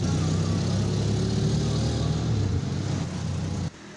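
Auto-rickshaw engine running steadily, heard from the passenger seat: a loud low hum with a rattling noise over it. It stops abruptly near the end.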